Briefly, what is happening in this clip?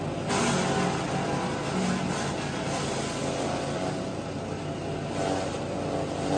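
Takyo TK65 petrol-engine garden shredder running steadily while it chops fresh leafy branches.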